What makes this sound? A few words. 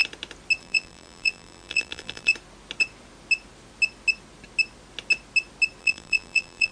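multimeter beeper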